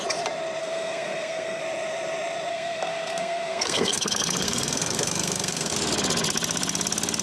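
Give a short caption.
Craftsman Eager 1 lawn mower engine, fuelled through a homemade vegetable-oil vapor carburetor, pull-started and running rough in two spells with its speed surging up and down.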